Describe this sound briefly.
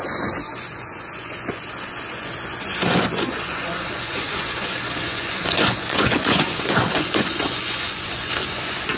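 High-pressure waterjet cutter running, a loud steady hiss broken by sharp cracks and pops as the jet cuts through a row of candy bars on a board.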